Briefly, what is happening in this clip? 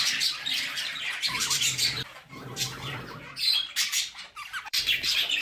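Budgerigars chattering.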